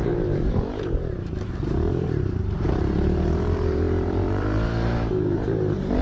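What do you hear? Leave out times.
Kawasaki KLX 110's small four-stroke single-cylinder engine revving hard and backing off again and again while riding, its pitch repeatedly climbing and dropping.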